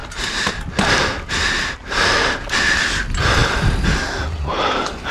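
Mountain biker panting hard and out of breath, quick rhythmic breaths about two a second, over the low rumble of the bike rolling down a dirt trail.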